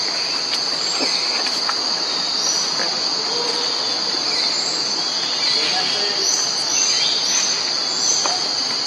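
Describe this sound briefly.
Steady, high-pitched drone of a forest insect chorus, with short chirps recurring over it and a few faint clicks.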